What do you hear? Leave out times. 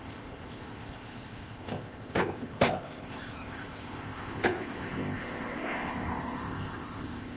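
A motor vehicle's engine running.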